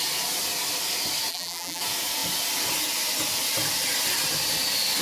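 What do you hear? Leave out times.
A steam train.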